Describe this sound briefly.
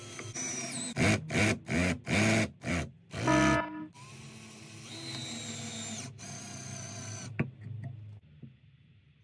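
Cordless drill driving long screws into a wooden board in several bursts. The motor whine rises in pitch as it spins up, and runs of sharp clicks come between the bursts.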